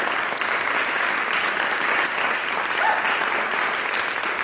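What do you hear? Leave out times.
Audience applauding, a dense steady clapping.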